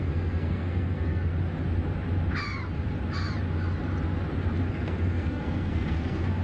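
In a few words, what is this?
ship engine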